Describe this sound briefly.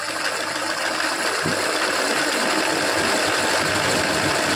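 Sewing machine running for free-motion embroidery, satin-filling small triangles with thread.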